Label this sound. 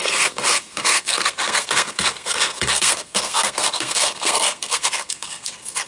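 kitten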